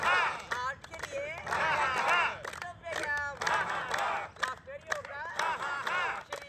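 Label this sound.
group laughter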